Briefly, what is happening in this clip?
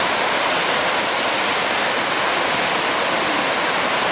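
Loud, steady rush of water pouring up a surf simulator's slope, churning into a standing wave under a rider's board.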